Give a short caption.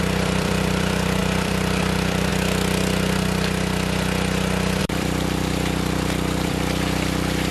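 Engine-driven water pump running steadily, with water gushing out of its large discharge pipe and splashing onto a net.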